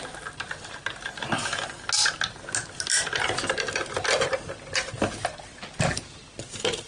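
Sizzix Sidekick hand-cranked die-cutting machine being turned, with faint ticking as the acrylic cutting plates roll through, then a string of sharp plastic clicks and knocks from about two seconds in as the plates come out and are handled.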